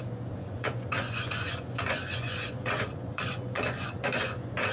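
Metal tongs stirring melted butter and chopped cilantro in a stainless steel frying pan over a gas burner, the butter sizzling and the tongs clinking against the pan at irregular intervals, about once a second, over a steady low hum.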